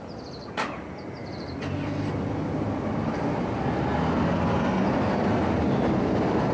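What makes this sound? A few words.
vehicle engine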